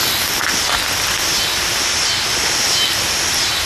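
Steady outdoor background noise with a high, wavering drone above it, and a few faint clicks in the first second and a half.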